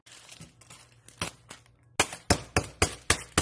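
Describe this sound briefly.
A packet of Maruchan instant ramen being smashed on a tile counter with a long rod, to break up the dry noodle block inside. A few knocks and wrapper crinkles come first.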